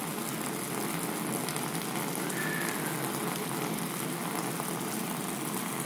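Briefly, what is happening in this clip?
Steady hum of the electric blower that keeps an inflatable water slide inflated, with water from a garden hose spraying onto the slide.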